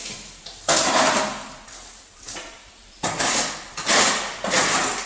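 Steel trowel scraping tile mortar from a bucket. There are several short scraping strokes: a longer one about half a second in, then three quicker ones close together a little past the middle.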